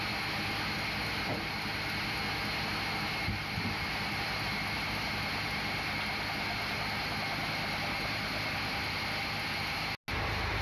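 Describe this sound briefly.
A log band saw running and cutting lengthwise through a large log, a loud, steady machine noise.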